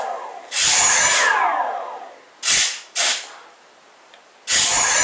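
Electric motor of a twin-engine RC model plane spinning its propeller up in repeated bursts and winding down with a falling whine each time. There is a long burst about a second in, two quick blips around the middle, and another burst near the end. One motor runs up on its own as the differential-thrust mix is tested.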